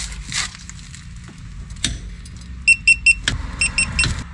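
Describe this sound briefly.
Cordless impact wrench hammering in two bursts as it runs bolts into a wheel hub.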